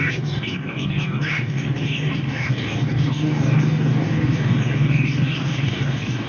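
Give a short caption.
Many caged birds chirping and squawking together, budgerigars and parakeets among them, in short, overlapping calls over a steady low hum.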